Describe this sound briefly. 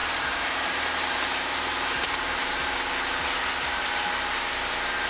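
A steady machine hum at an even level, engine-like and unchanging, with a few faint clicks.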